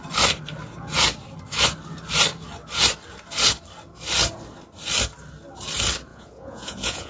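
An onion being sliced by hand against an upright curved kitchen blade (a boti): about a dozen crisp cuts, roughly one every half second to second, spacing out slightly toward the end.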